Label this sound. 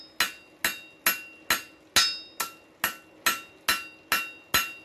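hammer on anvil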